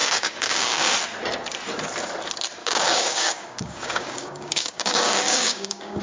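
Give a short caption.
Tyvek house wrap rustling and crinkling in stop-start bursts as the sheet is handled and pressed up against the ceiling sheathing, with a few sharp clicks.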